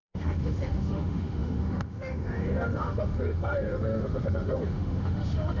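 Steady low road and engine rumble heard from inside a moving car's cabin, cutting in abruptly just after the start, with people talking over it. One sharp click comes about two seconds in.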